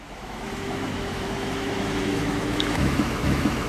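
Berlin U-Bahn F74/F76 train approaching: a low rumble with a steady hum, growing slowly louder.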